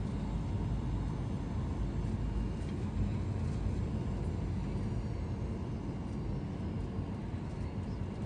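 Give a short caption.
Airliner cabin noise on final approach: a steady low rumble of the jet's engines and airflow that grows somewhat louder.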